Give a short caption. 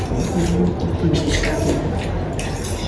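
Light, scattered clinks and taps of cutlery against plates and dishes while eating.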